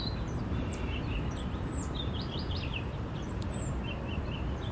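Small birds chirping repeatedly, with high arched whistled notes about once a second and quick runs of short chirps between, over a steady low outdoor background rumble.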